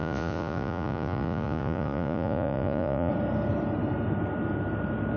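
Conveyor belt running over its rollers: a steady mechanical rumble and hiss with a thin, steady high whine above it.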